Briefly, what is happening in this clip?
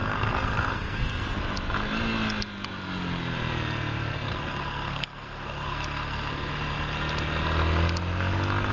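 Yamaha Lander 250's single-cylinder four-stroke engine revving under load as the bike is ridden on a wet track.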